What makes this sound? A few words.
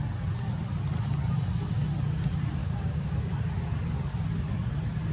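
ambient noise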